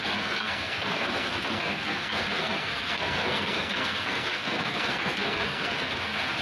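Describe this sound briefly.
Steady rain: an even, dense hiss with a fine patter.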